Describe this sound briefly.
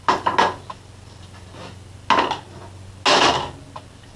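Metal tools and parts being set down on a steel workbench, about five short clanks and clatters.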